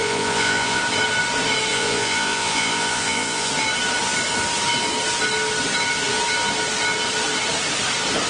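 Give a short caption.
Steam locomotive 1309, a Baldwin-built 2-6-6-2 Mallet, hissing steam as it eases along, with a steady high whine underneath.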